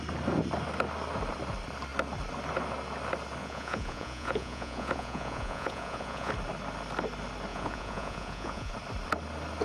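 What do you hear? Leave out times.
Knife chopping garlic cloves on a plastic cutting board.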